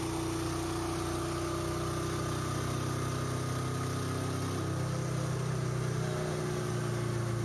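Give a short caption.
Engine of a vehicle under way at a steady speed, heard from on board with heavy wind rush.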